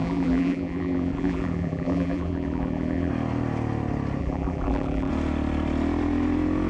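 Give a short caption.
Dirt bike engine being ridden hard on a motocross track: the revs climb and drop again and again as the rider accelerates, shifts and backs off.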